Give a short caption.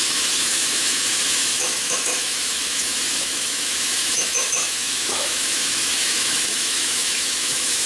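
Pot of homemade chicken stock at a rolling boil, a steady bubbling hiss.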